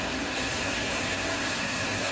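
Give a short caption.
Countertop blender running with a jar of red berries: it starts suddenly.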